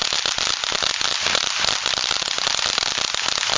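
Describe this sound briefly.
Ground-fountain fireworks spraying sparks.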